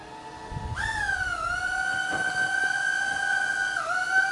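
Cheerson CX-10WD mini quadcopter's four tiny coreless motors spinning up, rising in pitch about a second in, then a steady high whine while it flies, with a brief dip in pitch near the end.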